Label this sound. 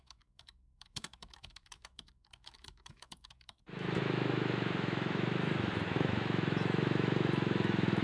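motorcycle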